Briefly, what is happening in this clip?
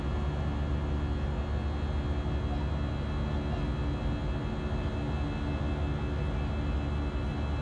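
Airbus A320-family airliner's CFM56 turbofan engines running at climb thrust, heard from the cabin over the wing: a steady, loud drone with a cluster of held tones, the buzzsaw noise of the fan-blade tips.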